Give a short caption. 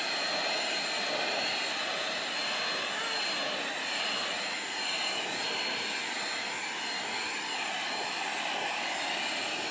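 Handheld vacuum cleaner running steadily with a high whine, its narrow nozzle drawn over a cat's fur to suck up loose shed hair.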